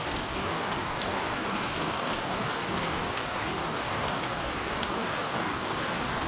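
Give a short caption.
Steady rain: an even hiss with many scattered sharp drop ticks.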